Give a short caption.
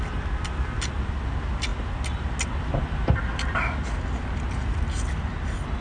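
Eating sounds: chewing and small shell cracks and crunches as cooked small crab and octopus are pulled apart by hand and eaten.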